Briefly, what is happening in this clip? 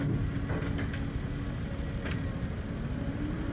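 Heavy diesel engine running: loud.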